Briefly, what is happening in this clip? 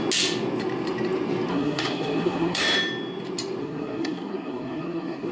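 Hammer blows on the top die of a guillotine fullering tool, driving it into a red-hot railroad spike to neck the steel.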